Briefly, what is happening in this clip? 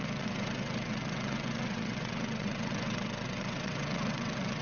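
Portable band sawmill's engine running steadily while its band blade saws lengthwise through a log.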